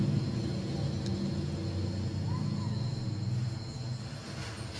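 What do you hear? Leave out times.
Steady low rumble of a motor vehicle in street ambience.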